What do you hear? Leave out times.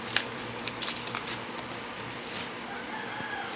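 A thin cardboard box being pulled open and unfolded by hand: paper crinkling and tearing, with a few sharp clicks, over a steady background hiss.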